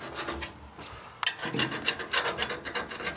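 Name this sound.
electric drill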